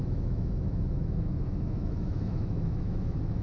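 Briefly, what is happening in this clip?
1985 GMC 3500's 6.2-litre Detroit Diesel V8 running steadily at road speed, heard from inside the cab, under the hiss of tyres on a wet road.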